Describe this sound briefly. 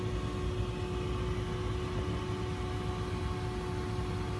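Steady hum of a running machine: a low rumble under a constant mid-pitched tone.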